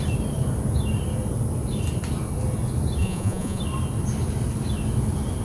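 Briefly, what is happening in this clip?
Outdoor garden ambience.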